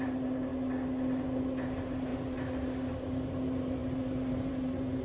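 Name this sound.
elevator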